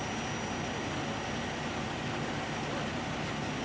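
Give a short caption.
Heavy-duty wrecker tow truck's diesel engine idling steadily.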